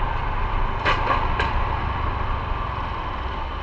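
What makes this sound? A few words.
motorcycle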